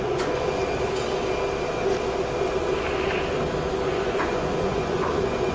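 Steady drone of machinery running, with a few light knocks and scrapes as a large MDF sheet is shifted into place on the CNC router's table.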